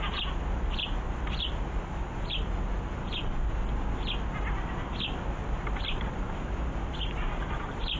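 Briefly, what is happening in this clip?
House sparrow chirping.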